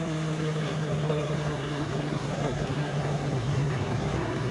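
A motor vehicle's engine idling with a steady, low hum.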